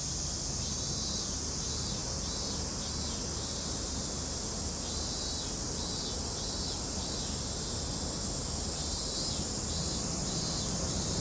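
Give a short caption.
Steady outdoor ambience: a continuous high-pitched insect drone over a low rumble of wind on the microphone.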